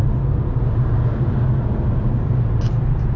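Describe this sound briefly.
Steady low drone of a car driving: road and engine noise.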